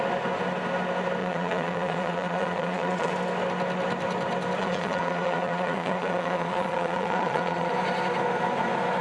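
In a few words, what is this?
lathe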